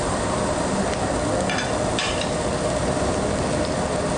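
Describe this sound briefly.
Pork sizzling on a perforated steel grill plate over charcoal, a steady frying hiss.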